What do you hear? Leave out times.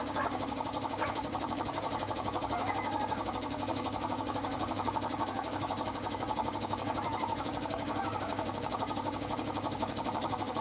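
Air compressor running steadily, powering a gravity-feed spray gun whose hiss of air and paint carries on throughout as a steel cabinet is sprayed.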